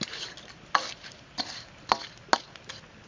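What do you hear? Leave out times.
Prawns in chili sauce sizzling in a metal wok while a wooden spoon stirs them, knocking on the pan in sharp, uneven clacks.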